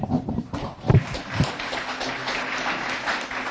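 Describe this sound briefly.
A few knocks and thumps.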